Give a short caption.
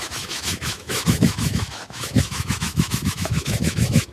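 Hand rubbing and scrubbing on a shoe.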